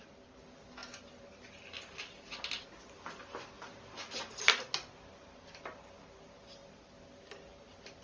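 Scattered clicks and knocks from the spindle moulder's fence being shifted and set on its cast-iron table. One sharp click about halfway through is the loudest.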